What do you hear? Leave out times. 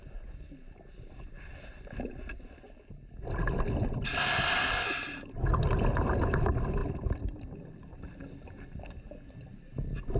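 Scuba diver breathing through a regulator underwater.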